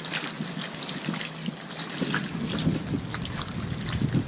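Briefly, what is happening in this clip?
Water lapping and splashing against a kayak hull, with small scattered knocks and rustles of handling, and wind buffeting the microphone.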